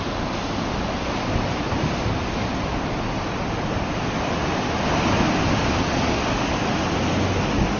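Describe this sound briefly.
Pacific Ocean surf breaking and washing over a rocky shore.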